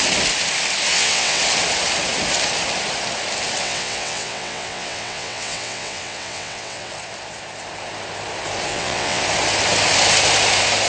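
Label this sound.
sound effect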